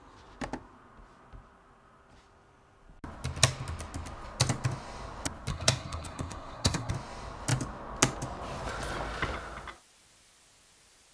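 Typing on a laptop keyboard: a few scattered key clicks, then a quick, busy run of key presses that stops suddenly about ten seconds in, leaving faint room tone.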